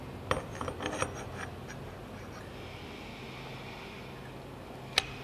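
Steel locker cam gear and differential carrier clinking and rubbing as the gear is worked into place by hand: a cluster of light clicks about half a second in, a soft rubbing, then one sharp click near the end.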